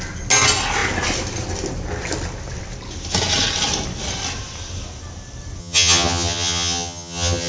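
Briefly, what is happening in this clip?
Long metal ladle scraping and clinking against a large iron kadai as jaggery syrup is stirred at the boil over a wood fire; the jaggery is dissolving into syrup for peanut candy.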